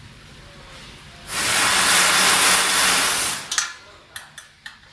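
A loud, even hiss-like rush lasting about two seconds, followed by four sharp metallic clicks as bolts and the steel foot of a stand are handled during assembly.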